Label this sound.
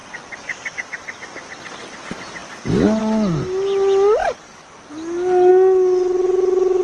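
hyena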